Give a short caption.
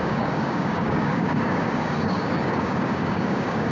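Double-stack container cars of a freight train rolling over a steel girder railway bridge: a steady rumble and clatter of wheels on rails.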